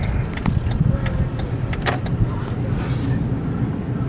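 Inside a car driving slowly on a wet, water-covered street: a low rumble of engine and tyres, with scattered sharp clicks.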